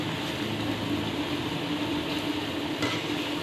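Gulab jamun dough balls sizzling steadily in hot oil in a steel kadhai on a low flame, stirred with a slotted steel spatula. A couple of light clicks of the spatula against the pan come at the start and about two and a half seconds in.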